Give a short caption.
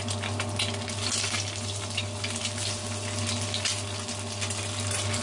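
An egg frying in hot oil in a wok, sizzling with frequent sharp crackles and pops.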